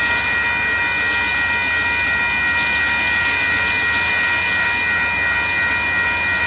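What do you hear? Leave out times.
Railroad grade-crossing warning bell ringing rapidly and without a break.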